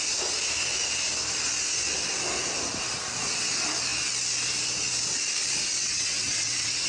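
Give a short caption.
High-pressure car-wash lance spraying onto a foam-covered car: a steady, loud hiss of the jet. A faint low hum comes and goes underneath.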